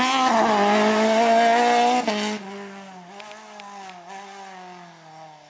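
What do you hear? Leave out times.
Rally cars of the French F2000 and Kit-Car classes passing one after another on a stage. Their engines rev hard, rising and falling in pitch through gear changes and throttle lifts.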